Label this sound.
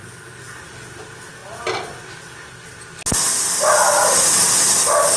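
cooking pot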